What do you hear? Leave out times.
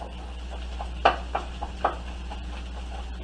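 Chef's knife tapping and knocking on a bamboo cutting board while ginger is minced fine: light ticks throughout.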